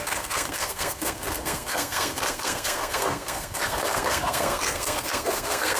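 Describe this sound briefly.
A small hand brush sweeping debris out of the plastic floorhead of a Shark cordless vacuum.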